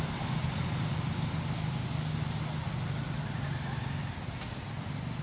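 A steady low motor drone, like an engine running at idle.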